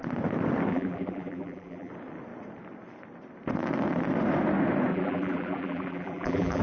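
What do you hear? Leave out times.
Aerial firework shells bursting overhead.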